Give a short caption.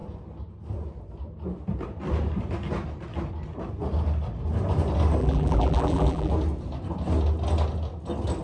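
Manual pallet jack working a loaded pallet on a box truck's floor.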